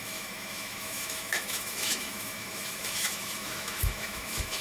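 A bare 3.5-inch hard drive handled in gloved hands, with faint rubbing and small taps and a sharp click about one and a half seconds in. Near the end come two low thumps as the drive is set down flat on the table.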